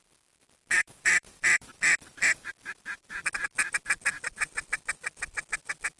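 Duck quacking: five loud, drawn-out quacks in quick succession, then a fast, even run of short quacks at about five a second.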